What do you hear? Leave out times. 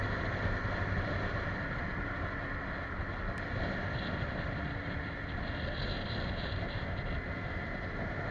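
Motorcycle engine heard from on the bike, accelerating through the gears.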